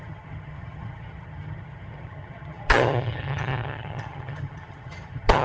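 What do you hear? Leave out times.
Rifle fired single shots on an indoor range.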